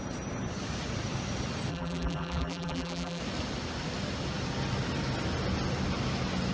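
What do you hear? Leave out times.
Fire truck's diesel engine running steadily at close range: a constant low hum under an even rush of noise.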